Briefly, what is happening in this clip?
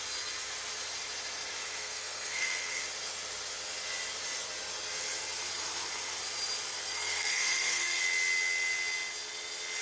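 Track saw running along a Festool guide rail, ripping lengthwise down a board.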